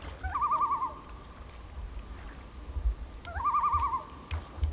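Common loon tremolo calls, a fast wavering laugh heard twice, about half a second in and again about three and a half seconds in, with a low rumble underneath.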